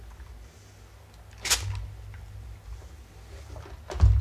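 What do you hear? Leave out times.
A clothes iron being worked over fabric on a padded ironing board.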